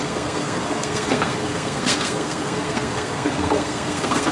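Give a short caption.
Pork cartilage simmering in a stainless stockpot, with a few short pops and ticks of bubbling over a steady low hum.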